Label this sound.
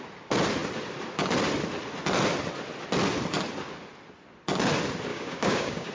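fireworks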